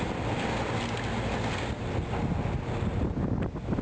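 Wind buffeting the microphone over a John Deere excavator working at building demolition, with a steady rumble of the machine and breaking masonry, and a sharper crash of falling concrete about three seconds in.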